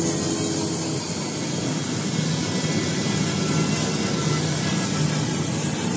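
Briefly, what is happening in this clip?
Steady mechanical drone of a running motor, with a continuous hiss over a low hum.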